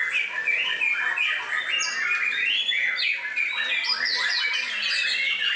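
White-rumped shama singing a long, unbroken run of rapid, varied whistles and harsh notes, with other caged songbirds singing over one another.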